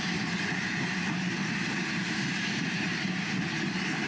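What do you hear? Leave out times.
Passing steam-hauled passenger train.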